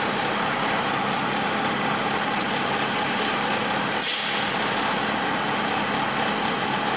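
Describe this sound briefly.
LAV III armoured vehicle's diesel engine running steadily, heard from inside the hull as a constant loud drone with a steady hum.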